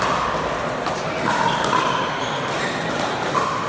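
Pickleball paddles striking a hard plastic ball in a rally: several sharp pops about a second or two apart, with short squeaks of shoes on the indoor court and a low murmur of spectators.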